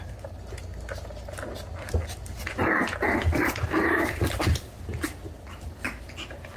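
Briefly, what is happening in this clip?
Puppies pawing and mouthing a plastic ball-track tower toy: scattered clicks and knocks of plastic.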